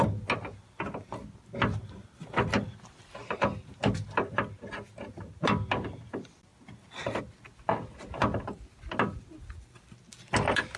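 Irregular metallic knocks and clanks, two or three a second, from parts being handled and worked inside a car's sheet-metal door.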